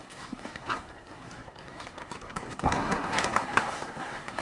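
Softbox diffusion fabric rustling as it is pulled over the rim, with the Velcro edge being pressed closed: light scattered rustles, then a louder crackling rustle from about three seconds in.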